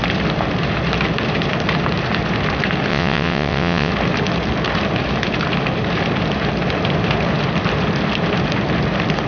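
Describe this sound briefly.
A large wooden temple structure, about ten stories tall, burning fully engulfed. The flames make a steady rushing noise, with frequent sharp crackles and pops from the burning timber.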